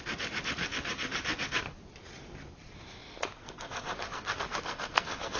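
Sandpaper rubbed by hand in quick back-and-forth strokes, about five a second, smoothing a hardened super-glue patch on a convertible top. The strokes stop for about a second and a half partway through, a short tap follows, and the sanding resumes.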